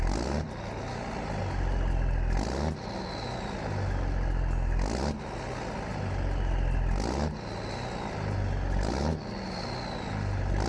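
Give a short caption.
Cat C15 diesel in a Peterbilt 389, standing still and blowing black smoke, revved again and again after fitting an aftermarket power harness.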